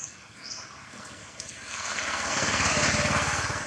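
A motor vehicle's engine passing at a distance, swelling to a peak and fading over about two seconds in the second half, over faint bird chirps.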